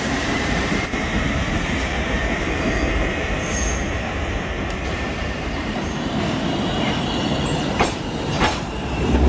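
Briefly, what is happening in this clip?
New York City subway train running on the rails.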